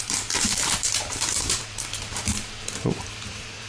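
Foil wrapper of a Topps Chrome baseball card pack crinkling as hands pull it open. It is loudest in the first second or two, then fainter, with a couple of soft knocks near the end.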